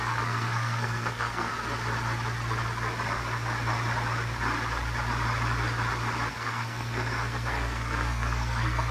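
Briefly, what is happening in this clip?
Sparc portable radio tuned to a weak, distant FM station, giving a steady static hiss with a low hum through its small speaker and no clear programme audio: poor reception of a far-off signal.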